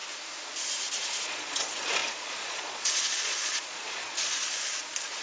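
Gravity-feed airbrush spraying Indian ink onto paper. The airbrush gives about five short bursts of hiss, each under a second, as the trigger is pressed and released.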